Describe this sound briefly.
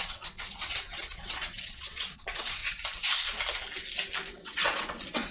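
A trading card pack wrapper being torn open and crinkled, in irregular bursts of crackling and rustling.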